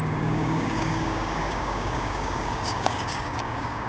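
A motor vehicle engine running steadily, a low hum with a faint click about three seconds in.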